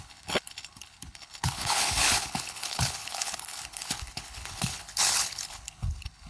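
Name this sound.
chopping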